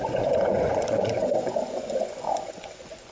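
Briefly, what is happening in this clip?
Scuba diver breathing underwater through a regulator.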